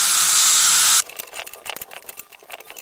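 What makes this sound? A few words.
angle grinder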